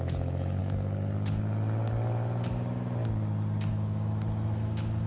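Pontiac Grand Prix's GM 3800 V6 accelerating away under throttle: the engine note climbs for about three seconds, drops sharply as the automatic transmission shifts up, then holds steady.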